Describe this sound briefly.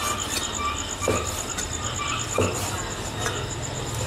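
Cleaver slicing raw beef on a wooden chopping board.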